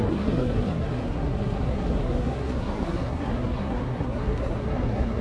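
Car engine and tyre noise heard from inside the cabin while driving, a steady low rumble with an engine hum that steadies about a second in.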